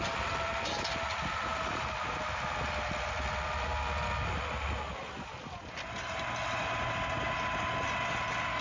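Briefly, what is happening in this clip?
New Holland 7840 tractor's six-cylinder diesel engine running steadily under load while pulling a PTO-driven power harrow and seed drill.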